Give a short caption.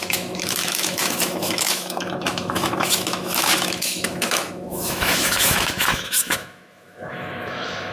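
Handling noise of a hard drive being unwrapped and mounted.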